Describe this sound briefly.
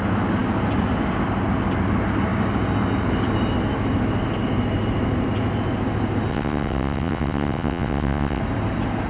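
Distant GE Evolution-series (GEVO) diesel locomotives working as they approach with a freight train: a steady low engine drone that holds even throughout.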